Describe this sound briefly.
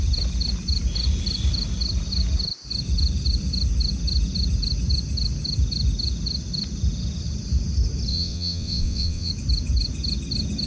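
Night insect chorus: crickets chirping in a fast, even pulse, over a low steady rumble.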